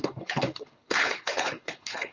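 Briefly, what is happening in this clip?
Hockey card box and pack packaging being torn open and handled: irregular bursts of crinkling plastic wrap and rustling cardboard, with short quiet gaps between.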